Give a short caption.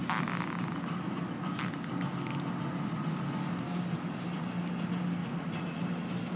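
A steady low hum with light rustling and a few soft clicks.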